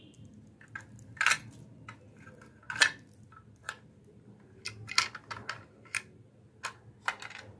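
Small hard-plastic clicks and taps from a miniature toy refrigerator as its doors are opened, handled and snapped shut: about a dozen sharp, irregular clicks, the loudest two about one and a half and three seconds in.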